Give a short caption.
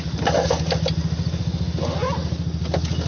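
A steady low motor drone with a fast pulse, with scattered light clicks and taps over it.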